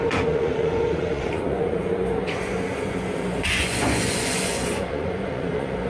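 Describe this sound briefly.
Inside the restroom of an LIRR M7 electric railcar.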